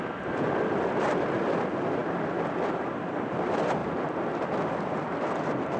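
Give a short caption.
Airbus A350's Rolls-Royce Trent XWB turbofan engines at takeoff thrust as the airliner lifts off and climbs away: a steady, loud rumble of jet noise.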